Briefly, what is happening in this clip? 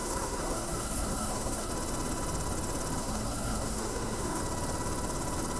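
UH-60 Black Hawk helicopter heard from on board: a steady rotor and turbine drone with a thin, steady high whine.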